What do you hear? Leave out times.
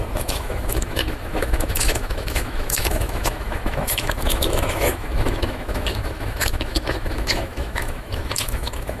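Close-miked chewing and crunching of fried salted fish and rice eaten by hand, with many sharp, irregular mouth clicks and smacks.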